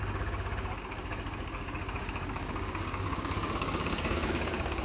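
Stuck truck's engine running steadily with an even, fast pulse, dipping slightly about a second in.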